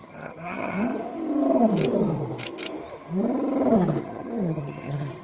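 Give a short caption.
Male lion roaring.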